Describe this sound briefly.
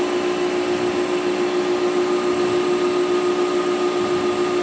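Mori Seiki NVX5100 CNC vertical machining center running, a steady mechanical whir with a strong held hum.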